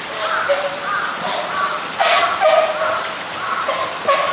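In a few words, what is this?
bird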